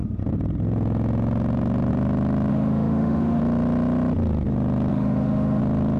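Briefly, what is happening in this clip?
Triumph Scrambler 1200 XC's 1200 cc parallel-twin engine pulling the bike along, heard from the rider's seat. The engine pitch rises and drops in steps as it goes through the gears.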